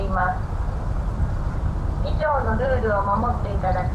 Yasu, Shiga Prefecture, Japan - Yasugawa Riverside Park
Traffic rumble, crows, kids playing in the distance, and an hourly public address message that asks people to obey park rules: no golf, RC cars or aircraft, fireworks, unleashed dogs, fires, littering, or other activities that may disturb people. The same recorded message dominates the sonic environment of the park (Japanese name: 野洲川立入河川公園).